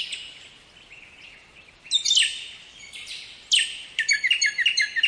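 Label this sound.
cockatoo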